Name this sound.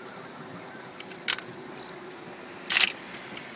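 camera shutter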